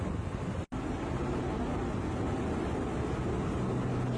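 Steady waterfront noise with a low engine hum that becomes steady in the second half. The whole sound drops out for an instant about a second in.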